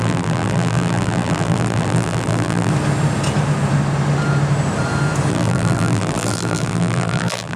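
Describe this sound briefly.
Heavy diesel construction machinery running steadily at a low idle.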